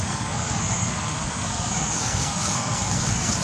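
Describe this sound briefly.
Steady outdoor background noise, a continuous low rumble with hiss, with no clear animal calls standing out.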